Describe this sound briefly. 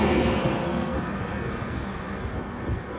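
A vehicle passing close by on a highway.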